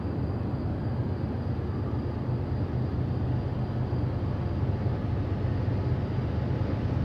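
Steady low rumble of a CSX freight train's diesel locomotives, led by a GE ES44AH, as the train approaches from far down the line.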